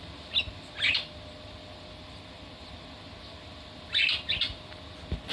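Budgerigar giving short, sharp chirps: a single one about half a second in, a quick pair just after, a burst of several about halfway through, and a few fainter chirps near the end.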